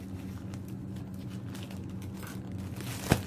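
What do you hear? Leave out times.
Plastic mailer bag crinkling and tearing as it is opened by hand.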